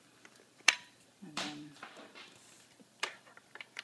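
A few sharp clicks in a small room, the loudest about a second in and another a little after three seconds, with a brief voice-like sound between them.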